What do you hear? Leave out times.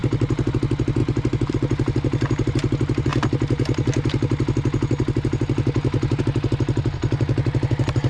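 Kawasaki KLR250 single-cylinder four-stroke engine idling steadily, its even firing holding at one speed.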